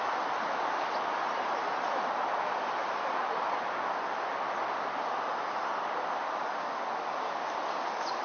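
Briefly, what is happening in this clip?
Steady outdoor rushing background noise.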